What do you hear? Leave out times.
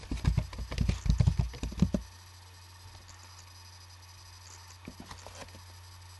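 Typing on a computer keyboard in three bursts of keystrokes.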